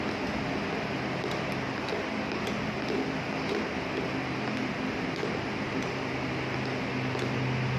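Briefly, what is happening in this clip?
Small irregular clicks and taps of tongs against a small toy frying pan, over a steady hiss.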